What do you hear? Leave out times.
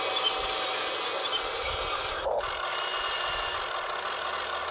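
Radio-controlled CAT 336D scale excavator's small electric motors and gearboxes whining as it tracks, slews and works its arm, starting and stopping over and over.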